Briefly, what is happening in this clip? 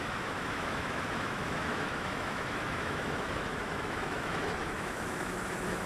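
Steady rushing wind noise on the microphone of an onboard camera, mixed with the electric motor and propeller of a Carbon-Z Cub RC plane in flight.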